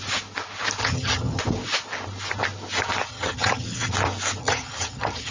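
Domestic cat licking a human finger: its rough tongue makes quiet, irregular rasping clicks, about three or four licks a second.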